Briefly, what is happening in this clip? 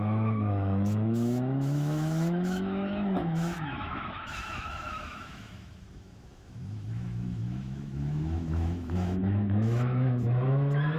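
A stripped-down car's engine revving up and down over and over while its tyres squeal through repeated donuts.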